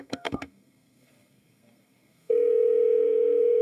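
Avaya 1416 desk phone keypad beeping as the last digits of an outside number are pressed, then after a short pause a steady ringing tone of about two seconds from the phone's speaker: the dialled outside line ringing back.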